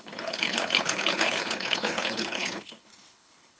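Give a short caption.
Table saw blade-height handwheel being cranked, raising the blade.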